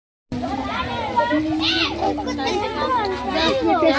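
Indistinct talk and chatter of several women and children, overlapping, after a sudden half-second of total silence at the very start.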